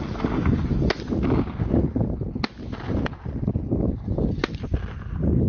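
Consumer fireworks going off: a run of sharp bangs and crackles, with a few louder reports spread through, over a low, irregular rumble.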